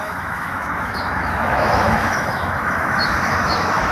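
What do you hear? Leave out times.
Small birds chirping repeatedly.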